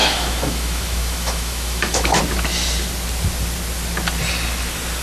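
A few faint, scattered clicks and light knocks as the parts of a boombox being taken apart are handled, over a steady low hum.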